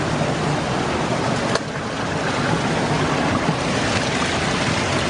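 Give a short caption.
River water rushing steadily: a loud, even wash of noise from a fast-flowing stream.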